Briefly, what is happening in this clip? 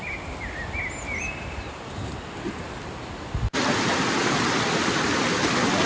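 Outdoor quiet with a few short bird chirps.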